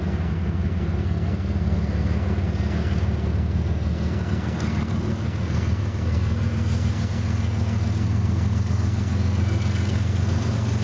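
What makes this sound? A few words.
freight train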